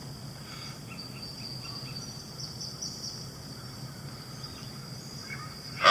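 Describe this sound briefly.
A steady background of crickets.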